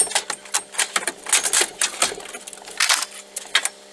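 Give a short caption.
Scrap sheet steel and appliance panels clanking and clattering irregularly as they are unloaded from a pickup truck bed, with a steady low hum underneath.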